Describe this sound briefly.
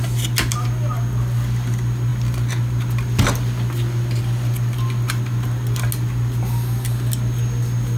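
Scattered small clicks and light knocks as a circuit board is handled and pressed onto its connector inside a dental scanner's metal chassis.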